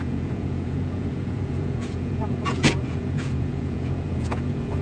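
A steady low hum, with a few light clicks and a sharper tap about three seconds in.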